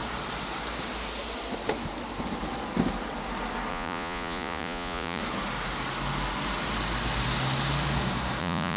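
Steady rain falling on a wet cobblestone street, with a low hum that swells and fades in the second half.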